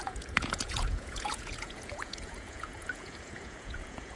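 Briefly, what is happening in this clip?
Shallow river water running and trickling over stones.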